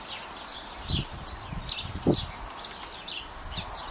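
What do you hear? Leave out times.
Small songbirds chirping.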